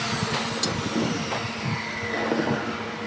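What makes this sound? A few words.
wooden blocks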